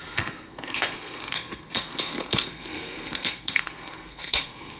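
About ten sharp, irregular plastic clicks and snaps as the white plastic frame of a laptop LCD panel is pried off its clips by hand. The loudest snap comes near the end.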